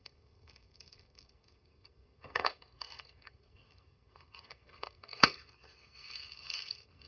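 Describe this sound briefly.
A small plastic toy case being handled and opened by hand: a few sharp plastic clicks and snaps, with short bursts of rustling and rattling as sequins and confetti are shaken out of it.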